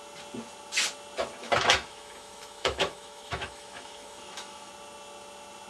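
A few short clacks and rattles as a push-button desk telephone's handset is picked up off its base and handled, over a steady electrical hum.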